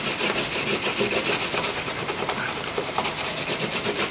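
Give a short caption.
The side of a graphite pencil rubbed back and forth over paper laid on a leaf, a fast, even train of scratching strokes on the paper.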